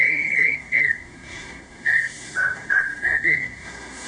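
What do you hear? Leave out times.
A person whistling a tune in short phrases, several of them starting with an upward slide into the note.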